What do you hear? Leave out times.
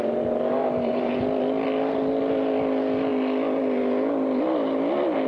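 Hydroplane racing boat's engine running at speed, a steady pitched drone.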